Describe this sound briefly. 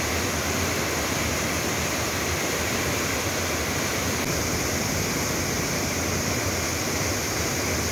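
Floodwater rushing through a river barrage's open sluice gates and churning into white-water rapids below: a loud, steady roar of turbulent water.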